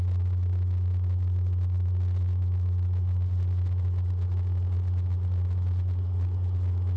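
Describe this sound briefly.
Cabin drone of a Bombardier Dash 8 Q400 turboprop in flight, heard from a window seat beside its six-blade propeller: a steady, very loud low hum with a fainter higher overtone that slowly swells and fades.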